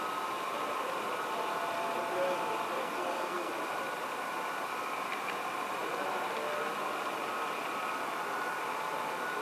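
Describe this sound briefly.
Model train running along the track: a steady whir of the locomotive's motor and wheels on the rails, with a few faint clicks.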